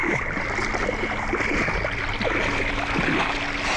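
Lake water sloshing and churning steadily around a person wading in cold water.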